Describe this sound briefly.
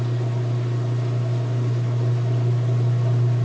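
2016 Speed Queen belt-driven top-load washer in its high-speed spin drain: the motor and drive run with a steady hum while the tub spins up and water drains out.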